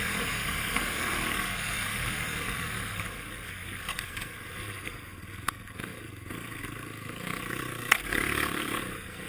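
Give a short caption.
Honda ATV engine on the move, revving up and down.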